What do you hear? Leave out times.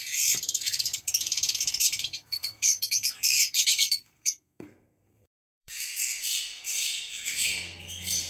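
Caged lovebirds chattering.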